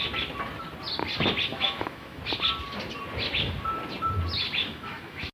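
Small birds chirping, many quick short calls overlapping, with a few low thuds under them; the sound cuts off just before the end.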